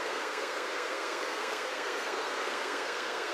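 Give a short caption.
A wide river flowing.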